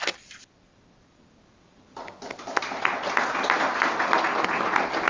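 Applause from a small group, starting about two seconds in, with individual hand claps standing out.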